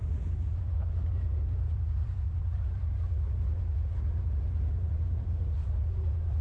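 Cruise ship lifeboat working as a tender, its engine running with a steady low drone as it motors through calm water.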